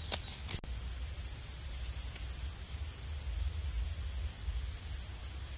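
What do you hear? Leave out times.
Insects droning in a steady high-pitched chorus.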